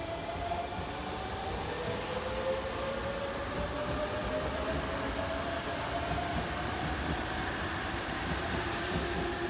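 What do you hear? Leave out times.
Tobu 100 series Spacia limited express pulling away from the platform and gathering speed: a whine from its electric drive climbs steadily in pitch over the rumble of the cars rolling past.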